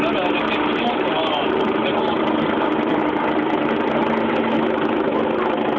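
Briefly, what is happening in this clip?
Dragon 38, a Sécurité Civile EC145 rescue helicopter, flying low overhead: a loud, steady hum made of several tones that drift slightly in pitch as it moves about. Voices can be heard under it.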